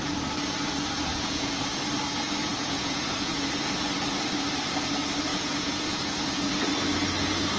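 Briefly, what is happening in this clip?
Vertical band sawmill running and ripping a teak log lengthwise: a loud, steady machine noise with a constant hum, without pause.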